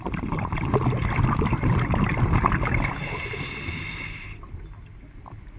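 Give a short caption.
A scuba diver breathing through a regulator underwater.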